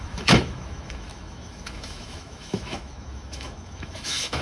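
A single sharp click about half a second in, then a few faint ticks and a brief rustle of handling.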